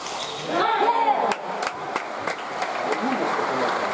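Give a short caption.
Basque pelota ball repeatedly striking the walls and floor of an indoor court and being hit back, sharp impacts that echo in the hall, with voices throughout.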